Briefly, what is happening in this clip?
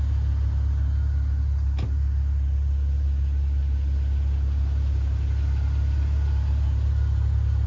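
Steady low rumble of a car on the move.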